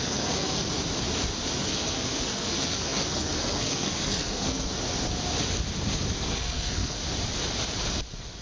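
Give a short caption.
Whirlpool above a navigation lock's underwater filling intake: river water swirling and sucking down as the lock chamber fills, a loud steady rushing noise with a deep rumble.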